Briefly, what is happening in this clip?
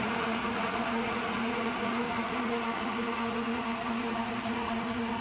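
Apiesse Roto-Press 2C silage bagger running at a constant speed while it is fed chopped maize, a steady mechanical drone with a strong, even hum that does not change.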